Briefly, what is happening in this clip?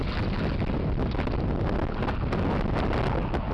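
Spitfire Mk XIX in flight, its Rolls-Royce Griffon V12 engine running, under loud, constant wind buffeting on the microphone.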